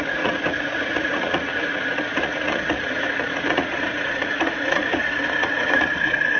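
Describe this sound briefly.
Horizontal metal-cutting band saw cutting through mild steel plate, the blade giving a steady high squeal over the running motor.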